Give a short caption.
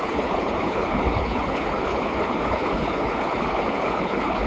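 Shallow snowmelt creek running over rocks: a steady rush of flowing water.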